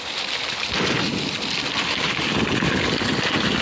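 Bicycle tyres rolling over a trail thick with dry fallen leaves: a steady crackle and rustle of many small clicks, with a knock about a second in.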